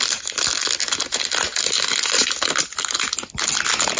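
Foil wrapper of a Panini Contenders football card pack crinkling in the hands and being torn open at its top seam: a rapid, irregular crackle.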